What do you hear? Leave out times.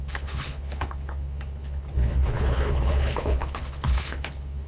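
Edge beveller shaving the edge of veg-tanned leather, a run of short scraping strokes with gaps between them.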